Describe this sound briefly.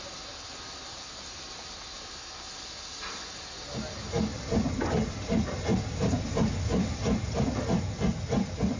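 Metre-gauge steam tank locomotive 99 7245-6 standing with a steady hiss of escaping steam.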